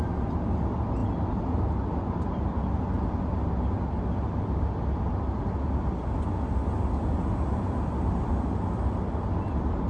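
Car cabin noise while driving at highway speed: a steady, mostly low rumble of tyres and road.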